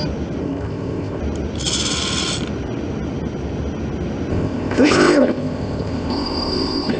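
Stepper motors of a gantry robot driving its axes in a series of short moves, each a steady whine of a few tones lasting under a second. About two seconds in comes a hissier burst, and in the middle comes the loudest move, its pitch rising and then falling.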